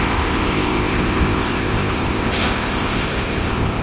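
Heavy diesel truck engine idling with a steady low rumble, and a short burst of air-brake hiss about two and a half seconds in.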